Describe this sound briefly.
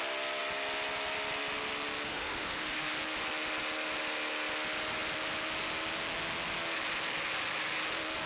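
Honda Fireblade's inline-four engine under way, its pitch climbing slowly as the bike gathers speed.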